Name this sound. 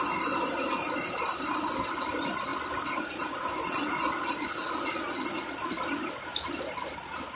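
rain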